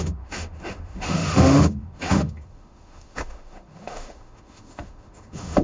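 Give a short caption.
Cordless drill-driver running in two short bursts, driving screws into the timber battens of a ceiling frame, with knocks and scraping of wood being handled in between.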